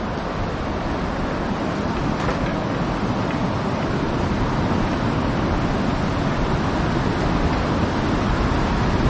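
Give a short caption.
Glacial meltwater river rushing over rocks beneath a footbridge.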